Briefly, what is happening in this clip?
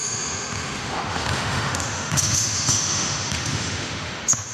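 A basketball being dribbled on a hardwood gym floor, bouncing repeatedly through play, with many short, high-pitched squeaks from sneakers on the hardwood.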